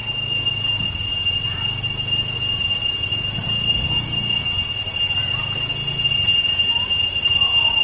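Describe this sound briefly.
Cicadas singing in a steady, unbroken high-pitched drone.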